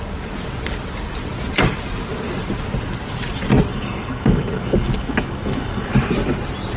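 Newly fitted S14 manual seatbelt in a Nissan 240SX being tried for retraction, pulled out and let reel back in. It gives a few sharp clicks and knocks, the loudest about one and a half and three and a half seconds in, then smaller ones.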